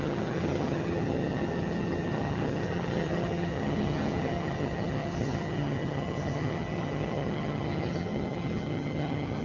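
Commuter electric train in orange-and-green livery running into the station platform: a loud steady rumble of wheels and cars, with a high, steady squeal that sets in about half a second in as it slows to stop.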